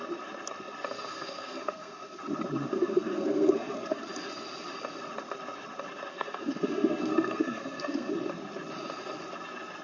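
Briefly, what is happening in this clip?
Scuba diver breathing through a regulator underwater.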